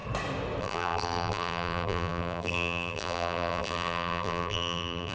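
Badminton rackets hitting a shuttlecock in a fast rally, a series of sharp cracks with the hall's echo after each. Short high squeaks, from court shoes on the wooden floor, come in between the hits.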